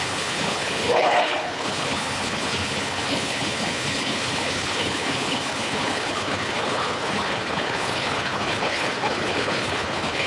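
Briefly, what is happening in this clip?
Diesel-hauled freight train of hopper cars rolling past, with a steady rumble of wheels on rail and the locomotive's diesel engine running.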